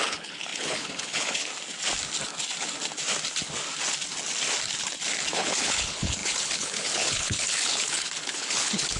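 Footsteps of a person and a leashed dog crunching and rustling through dry leaf litter and brush on the forest floor, with one sharper crack, like a twig snapping, about seven and a half seconds in.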